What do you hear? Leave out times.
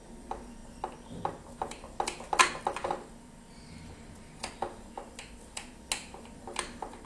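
Knife sawing through a crusty brownie slab in a glass baking dish.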